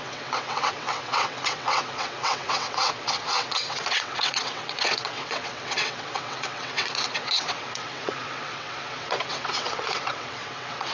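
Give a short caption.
Hobby knife cutting a servo slot into a foam tail boom: many short strokes in irregular runs.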